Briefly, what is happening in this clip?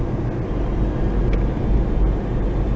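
Steady road and engine rumble heard from inside a moving car's cabin.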